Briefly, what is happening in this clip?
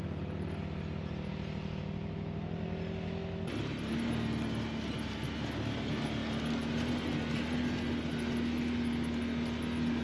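Side-by-side UTV engine running as it drives a gravel mountain trail, its note rising and falling with the throttle, with tyre and wind noise. The sound changes abruptly a few times.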